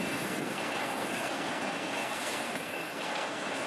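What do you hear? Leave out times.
Canadian National autorack freight cars rolling past close by: a steady rumble of steel wheels on rail.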